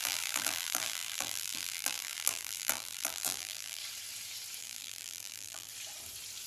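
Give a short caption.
Hot oil sizzling in a frying pan as sliced, boiled fara (stuffed wheat-dough dumplings) and cumin seeds fry, with a steel spatula clicking and scraping against the pan as they are stirred.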